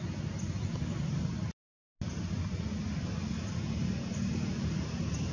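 Steady outdoor background rumble and hiss, like distant road traffic, with no distinct event. It cuts out to complete silence for about half a second just after one and a half seconds in.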